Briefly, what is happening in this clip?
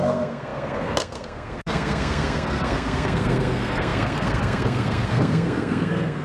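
Sports cars accelerating hard past the camera one after another, starting with a Lotus Elise pulling away. Each engine note climbs in pitch through the revs in several rising runs, and the sound breaks off sharply where one clip cuts to the next.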